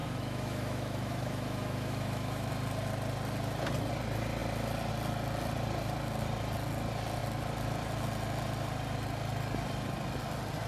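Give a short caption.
Quad ATV engine running steadily at low, even revs.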